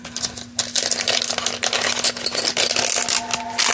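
Clear plastic packaging bag crinkling and crackling in the hands as small resin charms are handled in it, a quick string of small crackles starting about a second in.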